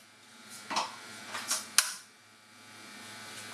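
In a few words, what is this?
kitchen tap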